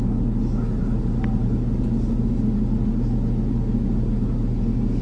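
Steady low background hum with a faint click about one and a half seconds in.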